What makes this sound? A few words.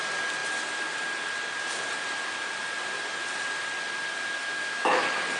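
hiss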